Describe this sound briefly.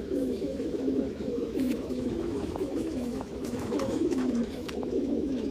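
Racing pigeons cooing together in a steady, low, overlapping chorus, with a few faint clicks.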